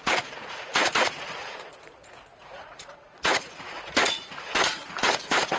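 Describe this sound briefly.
Handgun shots fired in quick strings on a practical shooting course, each a sharp crack with a short echo.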